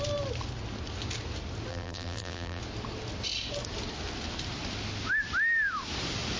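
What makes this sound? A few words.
puppy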